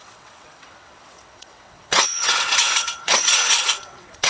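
Three shots from a Smith & Wesson 610 revolver, a little over a second apart, the last near the end. Each is followed at once by the ringing clang of a steel plate on a plate rack being hit and knocked down.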